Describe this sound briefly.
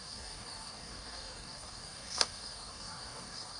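Fish taking food at the pond surface, making three small splashes or pops.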